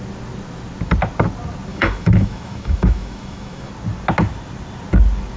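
Scattered computer keyboard keystrokes and clicks, about ten in all and mostly in quick pairs, with the heaviest thump about five seconds in.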